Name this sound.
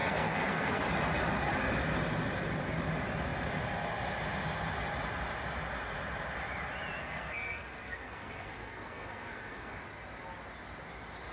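locomotive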